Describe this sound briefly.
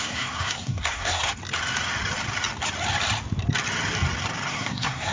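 Small electric RC rock crawler's motor and gears running as it strains to tow a loaded trailer, tyres crunching over loose gravel, cutting out briefly several times as it moves in short spurts.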